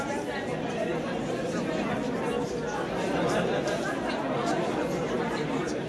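Crowd chatter: many people talking at once, steady throughout, with no single voice standing out.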